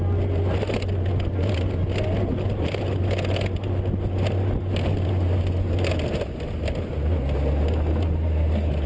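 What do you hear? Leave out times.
Honda GoldWing GL1500's flat-six engine running with a steady low drone under way on a rough gravel track, mixed with wind and tyre noise on a helmet-side microphone.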